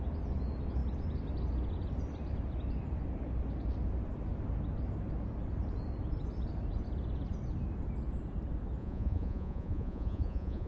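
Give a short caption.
City park ambience: a steady low rumble of distant traffic with small birds chirping now and then.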